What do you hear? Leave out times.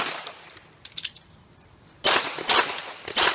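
Handgun shots fired in quick pairs as a shooter runs a USPSA stage, about two dozen shots in all.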